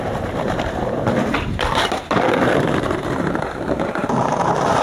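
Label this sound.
skateboard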